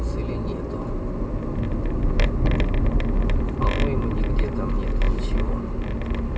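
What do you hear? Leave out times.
A car driving in city traffic, heard from inside its cabin.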